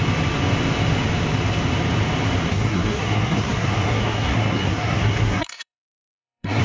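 Steady flight-deck noise of a Boeing 787-8 Dreamliner on final approach: a rush of air over a low hum. It cuts to silence for most of a second near the end, then comes back.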